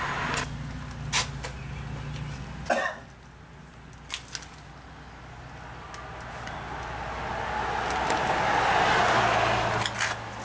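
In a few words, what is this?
traffic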